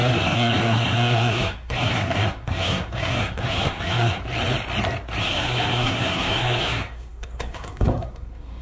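Red handheld electric stick blender running steadily as it chops raw beef in a plastic beaker, its motor cutting out and back in briefly several times in the middle, then switched off about six and a half seconds in. Two short knocks follow near the end.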